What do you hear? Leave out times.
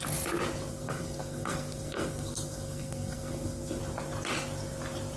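Spoons and forks clicking and scraping against plates in short, irregular clinks while two people eat fried rice, with some chewing. A faint steady hum runs underneath.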